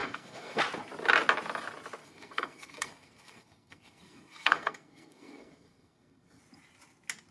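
Handling noise from a rubber transmission cooler hose being fed past metal parts under a truck's front end: scattered clicks, knocks and scraping from the hose and gloved hands, busiest in the first five seconds with the loudest clatter around one and a half seconds in and again just before five seconds.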